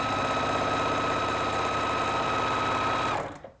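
Juki TL-2010Q straight-stitch sewing machine running steadily as it stitches a seam joining fabric strips, then stopping about three and a half seconds in.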